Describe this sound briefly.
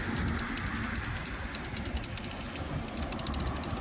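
Wind buffeting the microphone and tyre rumble from an electric bike riding on pavement.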